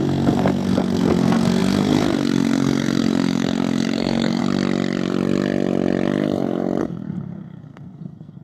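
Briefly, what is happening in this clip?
2006 Yamaha Rhino 450 UTV's single-cylinder four-stroke engine, fitted with an aftermarket DG slip-on muffler, revving hard under load as the vehicle is driven on sand. The pitch rises and falls over and over with the throttle.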